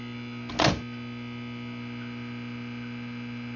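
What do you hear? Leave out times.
Steady electrical hum made of several layered tones.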